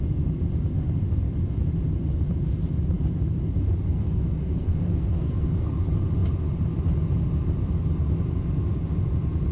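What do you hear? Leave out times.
Steady low rumble of a Boeing 747-400's four turbofan engines and airflow, heard inside the passenger cabin during the climb after takeoff.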